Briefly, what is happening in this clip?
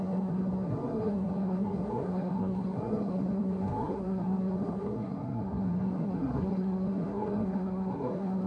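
Cabin noise inside a jet airliner while taxiing: its engines running steadily.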